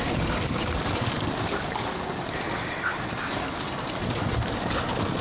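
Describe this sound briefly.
Irregular crunching and clicking of footsteps and movement in snow.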